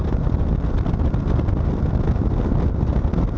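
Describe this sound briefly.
Wind rushing over the microphone of a riding camera on a moving Yamaha XMAX 125 scooter, steady and loud enough to bury the engine.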